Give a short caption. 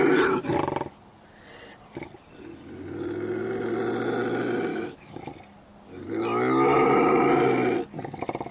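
Bobcat yowling.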